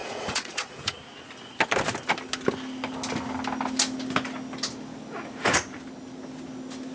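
Shower curtain pushed aside and the camera handled: a run of short clicks and knocks. From about two and a half seconds in, a steady low hum sounds under them.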